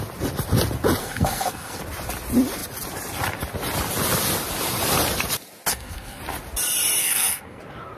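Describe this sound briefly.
Nylon camping gear rustling and crinkling inside a tent: a sleeping bag's compression sack and a pillow being handled, with scattered small clicks. The rustling stops abruptly a few times.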